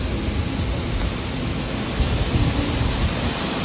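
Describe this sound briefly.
Mark VII touch-free automatic car wash spraying a car with its overhead arch jets during the pre-soak stage: a steady hiss of spray over a low machinery rumble.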